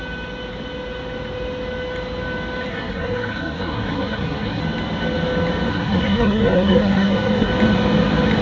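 A train approaching, growing steadily louder, with a steady hum and a low tone that rises slightly in pitch in the second half.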